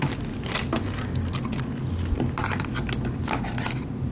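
Plastic packaging crinkling and rustling as a wired headset is pulled out of its box, with scattered sharp crackles.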